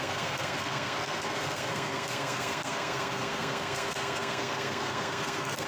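Steady background hum with faint scattered light ticks and rustles of thin paper strips being folded by hand.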